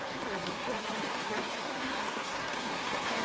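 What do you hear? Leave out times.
Large river rushing, a steady flow of water noise, with a few sharp knocks.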